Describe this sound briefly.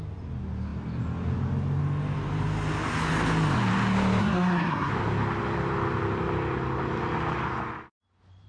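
Lexus IS500's 5.0-litre V8 through an Ark cat-back exhaust as the car drives past, in two separate passes.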